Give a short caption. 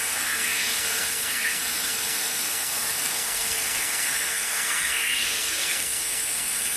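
Hot air blowing from the nozzle of an S700 hot-air welding machine as fabric runs through its weld rollers.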